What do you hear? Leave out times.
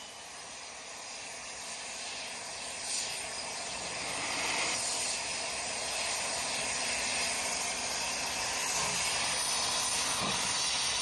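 C11 tank steam locomotive working past: a hiss of steam grows louder.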